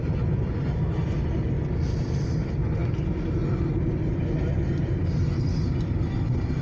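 Steady engine and tyre rumble heard from inside a car's cabin as it drives up a winding mountain road.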